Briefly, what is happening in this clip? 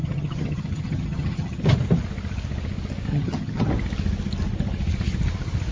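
Small wooden fishing boat's engine running steadily under way, a fast even chugging beat.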